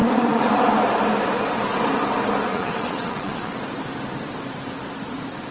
Wiesbaden, Dotzheimer Str. - 2. HH
Wiesbaden, Germany